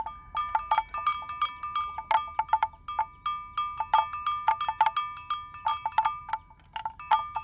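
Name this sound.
cowbell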